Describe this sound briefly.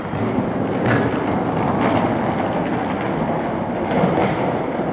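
Electric train standing at a station platform: a steady rushing noise with a few sharp knocks.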